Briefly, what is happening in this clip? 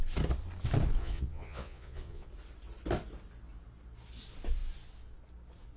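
Shrink-wrapped trading-card boxes and a cardboard shipping case being handled, with several dull knocks as the boxes are set down and pushed together on a table and rustling between them.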